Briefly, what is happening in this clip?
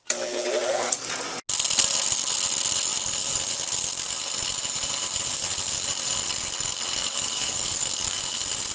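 Bench grinder wheel grinding a soft, unhardened steel knife blank to shape: a steady hissing grind.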